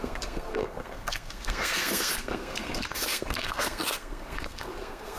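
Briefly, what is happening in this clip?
Close-miked eating of chocolate cake: biting and chewing with many sharp wet mouth clicks and smacks.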